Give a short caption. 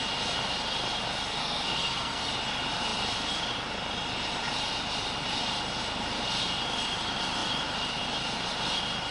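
Airbus EC135 T2+ helicopter running on the ground with its main rotor turning: the steady high whine of its twin Turboméca Arrius 2B2 turboshaft engines over the rotor noise.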